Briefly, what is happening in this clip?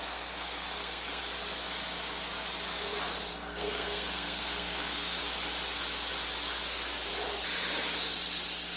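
Gravity-feed paint spray gun spraying polyester primer.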